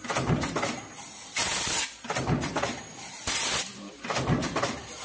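A stamping press in the junction-box line runs in a steady cycle, a stroke about every two seconds. Between strokes come loud bursts of compressed-air hiss from an air blow gun at the die.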